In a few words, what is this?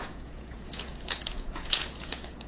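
plastic wrapper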